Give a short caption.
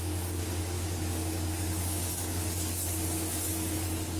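Steady low electrical or mechanical hum with a faint hiss, unchanging: indoor room tone, with no knocks or clinks.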